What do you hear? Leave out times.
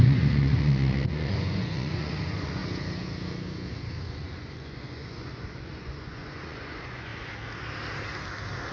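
Airbus A320-214 jet airliner with CFM56 engines at take-off thrust on its take-off roll and lift-off.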